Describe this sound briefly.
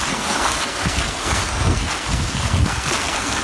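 Bow wave of a Catalina 30 sailboat rushing and splashing along the hull as the boat sails.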